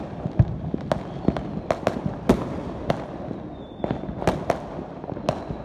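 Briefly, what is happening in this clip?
Fireworks and firecrackers going off all around.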